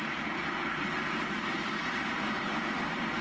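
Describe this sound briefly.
A loud, steady roar from a tall jet of flame at a burning petrol station.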